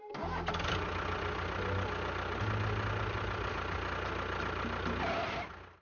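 Small electric motor of a mini DIY water pump running steadily with a low hum, switched on just under half a second in and cutting off suddenly near the end.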